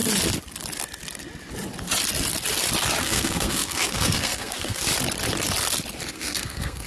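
Close crinkling and rustling, loudest from about two to five and a half seconds in, after a short quieter lull.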